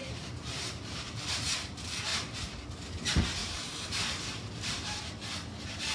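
Trampoline being bounced on: soft repeated swishes and creaks from the mat and springs, with one sharp thump about three and a half seconds in as a body lands on the mat.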